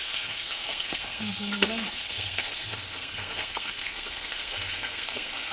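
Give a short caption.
Whole tilapia deep-frying in a large pot of hot oil, a steady loud sizzle with a few sharp clicks.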